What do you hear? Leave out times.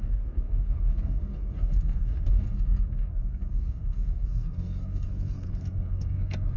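Vehicle engine and tyre rumble on a snow-packed road, heard from inside the cabin: a steady low drone.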